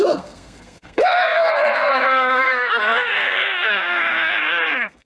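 A man's long, loud scream that starts abruptly about a second in and lasts about four seconds, its pitch sliding down near the end. A brief vocal cry comes just before it.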